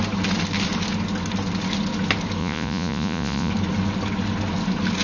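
Chicken and broth simmering and sizzling in a wok as shredded cabbage and carrots are tipped in and stirred with a ladle, with a couple of sharp clicks from the ladle against the pan. A steady low hum runs underneath.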